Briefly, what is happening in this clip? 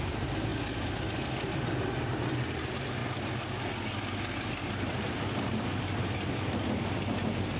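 DF11 diesel-electric locomotive running through at speed, its engine's steady low drone giving way to the noise of 25Z passenger coaches rolling past.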